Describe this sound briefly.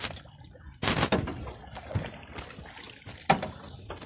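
Paddle strokes in the river water with irregular knocks against a metal jon boat's hull, mixed with rubbing and bumping from the handheld phone.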